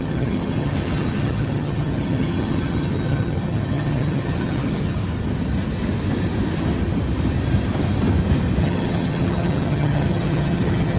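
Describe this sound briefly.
Freight train's covered hoppers and tank cars rolling past at speed.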